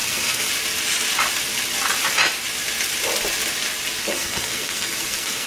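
Carrot slices and spinach sizzling in a hot sauté pan: a steady frying hiss with a few brief crackles, the sharpest about two seconds in.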